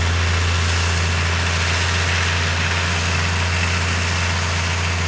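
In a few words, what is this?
cane train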